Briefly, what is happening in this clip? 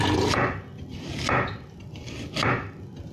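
Tap water running into a stainless steel pot in a sink. It stops suddenly.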